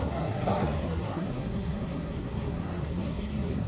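Freight train flatcars rolling past: a steady rumble of steel wheels on the rails.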